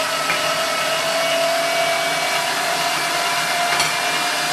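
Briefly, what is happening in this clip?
Geepas electric meat grinder running steadily, its motor giving a constant high whine.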